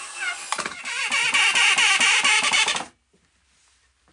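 Cordless drill driving a screw into a wooden board. The motor runs for about two seconds with a rapid pulsing, then stops abruptly about three seconds in.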